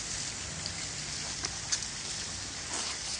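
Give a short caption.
A steady low engine hum.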